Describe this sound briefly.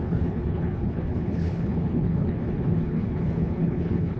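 MAN NL323F bus's diesel engine running, heard from inside the passenger cabin as the bus moves slowly, with a few short hisses of air.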